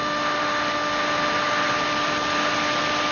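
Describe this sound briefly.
Hymax 2700kv brushless inrunner motor spinning a 6x4 APC propeller, a steady whine, heard from the onboard camera with wind rushing past it in flight.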